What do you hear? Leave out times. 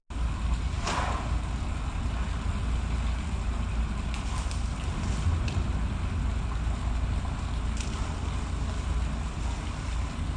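Asian elephants snapping and crunching leafy branches as they feed.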